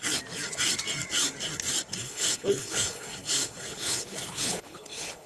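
A hand file rasping across an elephant's toenail in quick back-and-forth strokes, about four a second, stopping shortly before the end. The nail is soft and files easily; it is being trimmed down so that it no longer bears weight.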